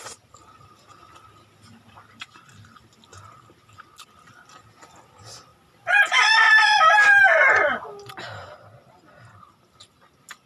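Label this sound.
rooster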